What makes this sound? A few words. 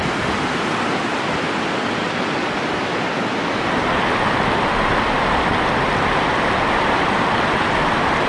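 river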